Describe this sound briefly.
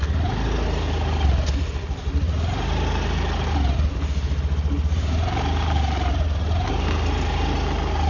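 Small fuel-injected Honda two-wheeler's engine running at low speed.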